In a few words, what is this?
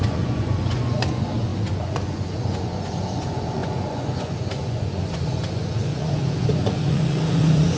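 rumble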